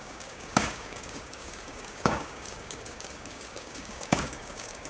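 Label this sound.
chopping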